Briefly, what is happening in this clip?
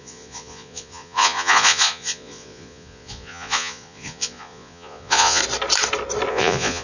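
Batteries and plastic being handled as AA cells are fitted into a small plastic drone remote controller: scattered clicks and rustles, with a few sharper clicks further on. A faint steady hum sits underneath.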